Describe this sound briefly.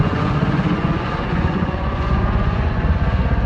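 A helicopter flying overhead.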